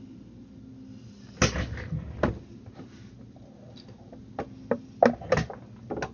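Sharp clicks and knocks of Skittles candies being handled at a desk: a loud knock about one and a half seconds in, another about a second later, then a run of clicks around five to six seconds in.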